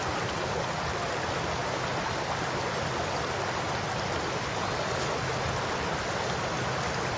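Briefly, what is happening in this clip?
Shallow river babbling steadily as it flows over gravel bars and stones, an even rush of water with a low rumble underneath.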